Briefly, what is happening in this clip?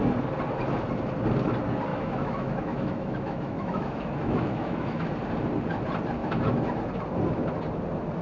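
Steady running rumble of a road vehicle in motion, heard from inside, with a faint whine that drifts slightly in pitch and a few light knocks.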